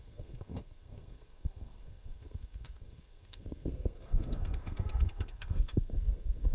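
Low, irregular knocks and rumbles of handling noise on the microphone, growing louder about four seconds in, with faint light ticking for a moment.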